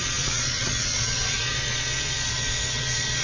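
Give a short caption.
Wahl KM10 electric dog clipper running steadily while trimming the hair on a schnauzer's face.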